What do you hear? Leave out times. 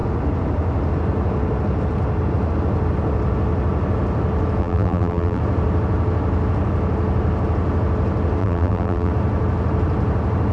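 Semi-truck cruising at steady highway speed: a constant low engine drone with a faint steady whine over tyre and road noise.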